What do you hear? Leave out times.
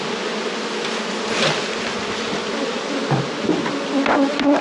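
Honeybees buzzing around an opened hive, a steady hum.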